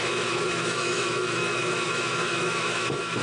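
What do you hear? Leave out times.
KitchenAid stand mixer running steadily as it kneads a stiff, still-sticky dough in a steel bowl, its motor hum holding one even pitch.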